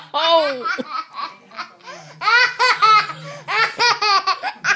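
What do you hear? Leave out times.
Toddler girl laughing hard: high-pitched belly laughs in rapid runs of short pulses.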